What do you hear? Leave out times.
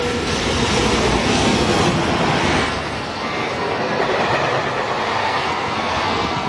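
Electric-locomotive-hauled container freight train running through the station at speed.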